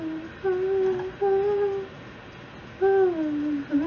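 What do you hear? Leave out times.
A woman humming a tune: a string of held notes that slide from one pitch to the next, in short phrases with two brief pauses.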